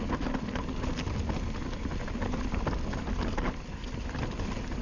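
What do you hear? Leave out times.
Mountain bike descending a loose, rocky dirt trail at speed: a steady loud rush of wind on the microphone mixed with tyre noise on the dirt.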